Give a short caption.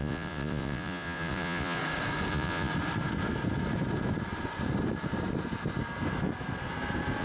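Electric motorcycle under way on its 24-volt Briggs & Stratton Etek DC motor: a steady high whine from the electric drive over heavy wind buffeting on the microphone.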